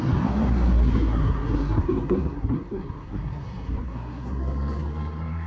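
Amtrak diesel locomotive's engine running with a low, steady drone, loudest about half a second in.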